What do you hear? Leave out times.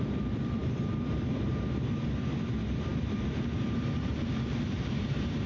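Steady cabin noise inside an Embraer E170 descending on approach: the constant rumble of its two General Electric CF34-8E turbofans and the airflow, with a thin steady whine above it.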